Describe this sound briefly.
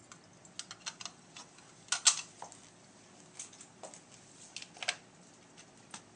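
Scattered small clicks and clinks of hands working at a lab bench with a pipette and plastic and glass labware.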